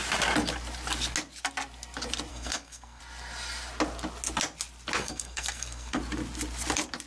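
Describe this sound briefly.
Irregular clicks, knocks and rattles of a 3/4-inch PVC condensate drain pipe being handled, bent and worked off the air handler's drain fitting, with a steady low hum underneath.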